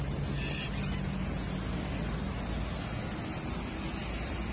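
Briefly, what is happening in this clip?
Road traffic on a busy flyover.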